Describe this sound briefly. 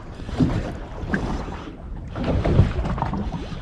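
Water sloshing and lapping against the hull of a small boat, with wind buffeting the microphone; the sound swells unevenly a few times.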